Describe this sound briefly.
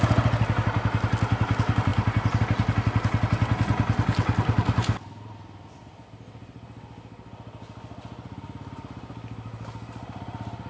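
Motorcycle engine running under way.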